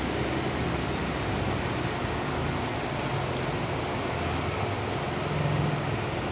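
Steady low hum with an even hiss and no distinct events, a little louder about five and a half seconds in.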